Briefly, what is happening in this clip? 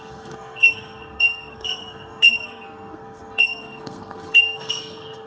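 Bell miners (bellbirds) calling.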